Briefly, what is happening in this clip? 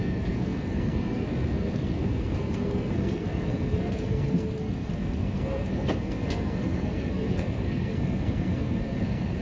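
Cabin noise inside an Airbus A380 on the ground: a steady low rumble from its Rolls-Royce Trent 900 engines running as the jet taxis.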